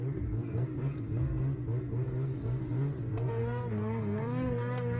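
Snowmobile engine running under changing throttle, its pitch wavering up and down, then climbing about three and a half seconds in and holding at a high, steady whine.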